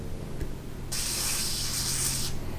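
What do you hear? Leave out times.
Aerosol can of white lithium spray grease hissing through its extension straw into a garage door hinge's pivot, in three spurts.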